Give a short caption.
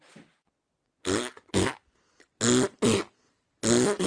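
Goat kid bleating.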